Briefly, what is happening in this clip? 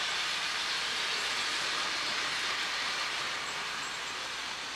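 HO scale model trains running on the layout.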